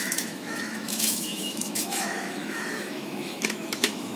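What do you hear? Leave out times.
Paper inserts and a thin plastic sleeve rustling and crinkling as a smartphone box is unpacked by hand, with scattered light clicks and taps.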